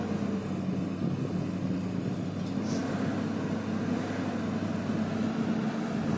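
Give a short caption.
Diesel engine of a Caterpillar crawler excavator running steadily under load while it works a bundle of logs.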